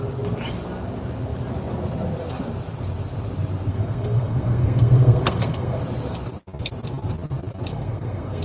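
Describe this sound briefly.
Inside a semi-truck cab.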